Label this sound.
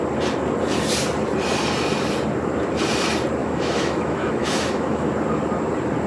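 breath through straw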